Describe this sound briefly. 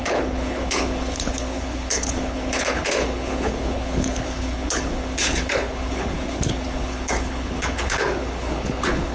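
Cleco pliers and spring clecos clicking as the temporary fasteners are squeezed and pulled from a freshly stitch-welded sheet-metal patch panel.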